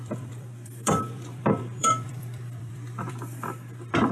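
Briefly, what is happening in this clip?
Metal spoon clinking against a ceramic bowl while mixing a thick mash of plantain and spices: about a dozen irregular clinks and scrapes over a steady low hum.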